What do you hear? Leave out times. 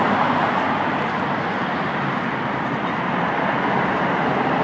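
Steady road traffic noise from a busy multi-lane city street, a continuous hum of passing cars.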